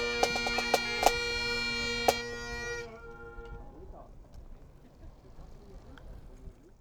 Berlin Tempelhofer Feld, bagpipe players practising
(Sony PCM D50)